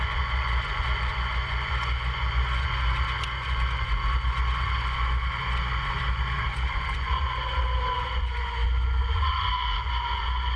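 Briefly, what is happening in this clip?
Open-cockpit track car's engine running at speed around a circuit, its pitch rising and falling slowly, under heavy wind noise buffeting the microphone.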